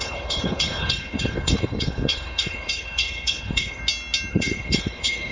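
Railroad crossing bell ringing steadily at about three strokes a second while the crossing gates go up after a train has passed, with a few low thumps and some rumble underneath.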